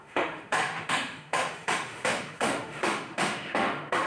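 Rapid, evenly spaced knocks, about three a second, each one sharp and fading quickly.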